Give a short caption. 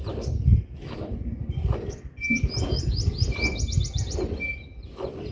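A cow being milked by hand.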